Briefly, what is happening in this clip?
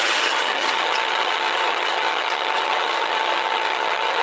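Manual metal lathe boring out a 4140 steel cylinder gland.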